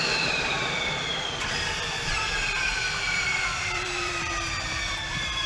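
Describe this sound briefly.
Jet engine winding down on the ground: several high whining tones fall slowly and steadily in pitch while the engine noise fades.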